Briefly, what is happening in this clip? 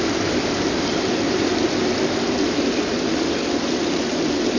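Water running steadily over the rocks of a garden pond's stream.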